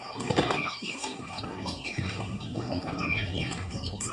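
Birds chirping: many short falling chirps that overlap, getting busier after about a second and a half, over a low steady rumble, with one soft click about half a second in.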